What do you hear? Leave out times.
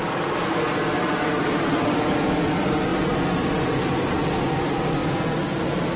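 Radio static hissing steadily over a dead channel after the station has signed off.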